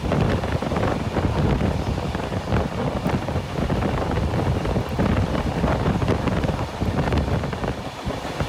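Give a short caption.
Heavy wind buffeting a microphone held out of a moving train's window, over the steady low rumble of the train running along the track. The loudness keeps fluttering.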